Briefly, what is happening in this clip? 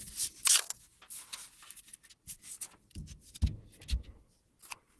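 Irregular thumps, knocks and scrapes of someone on a ladder handling a ceiling attic-access hatch.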